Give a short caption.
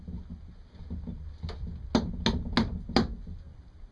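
Sharp metallic clicks and clinks from hand work on a propeller shaft and its coupling flange, with locking pliers being handled.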